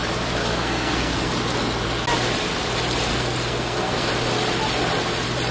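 Steady wind and water noise over a low, steady hum, with a slight change in the noise where the shot cuts about two seconds in.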